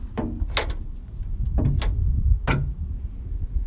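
Land Rover bonnet being unlatched and lifted open: a string of sharp metallic clicks and knocks from the catch, the bonnet panel and its prop rod, over a low rumble.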